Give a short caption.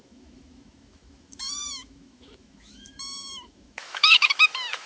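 Cats meowing, one after another. First young kittens give short, thin, high mews several times.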